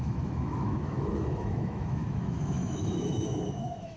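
Tram running on its rails: a steady low rumble, with a faint high squeal joining in the second half. The sound stops abruptly near the end.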